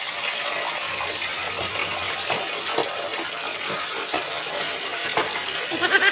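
Water running steadily from a wall pipe and splashing over a person washing and onto the wet concrete floor, with a few small knocks.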